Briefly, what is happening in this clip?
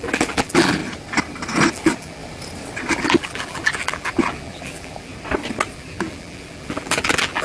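Thin wooden 3D-puzzle pieces clicking, tapping and scraping as they are handled and pushed into the slots of a model house. The sounds come in irregular clusters of sharp clicks and short rubbing noises, with quiet gaps between.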